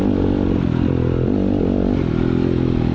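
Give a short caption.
Single-cylinder four-stroke motocross bike, a 2018 Yamaha YZ250F, ridden hard with the engine revving up and down.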